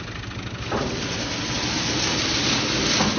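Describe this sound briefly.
Tractor diesel engine running at idle.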